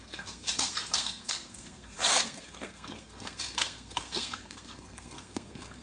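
A dog licking and smacking its lips: rapid small wet clicks and ticks, with one short hiss about two seconds in.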